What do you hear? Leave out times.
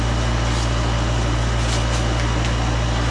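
Steady low hum with a faint hiss over it, unchanging throughout, and a few faint soft ticks.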